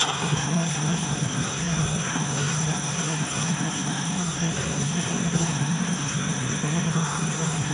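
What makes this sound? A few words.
kitchen equipment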